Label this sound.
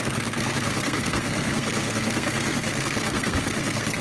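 teletype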